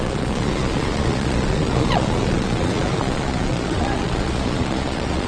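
Mailung waterfall's white water cascading over boulders: a steady, loud rushing of water.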